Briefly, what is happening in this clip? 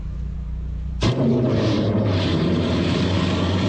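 High-pressure drain jetter running under load, its engine and pump note steady over the hiss of the water jet blasting a fat-choked gully line.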